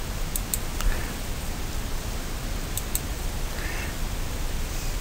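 Computer mouse clicked in quick pairs, twice, about two and a half seconds apart, over a faint steady hiss.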